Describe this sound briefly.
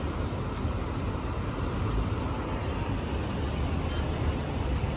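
Steady rumble of heavy road traffic from a congested road of buses, vans and cars, heard from above.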